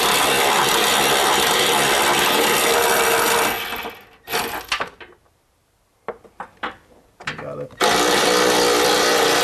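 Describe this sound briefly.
A socket ratchet clicking in quick runs as bolts are turned.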